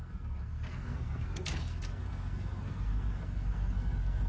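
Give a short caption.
Off-road SUV's engine running as it crawls along a rutted mud track, heard from inside the cab, with occasional clicks and knocks from the body and suspension.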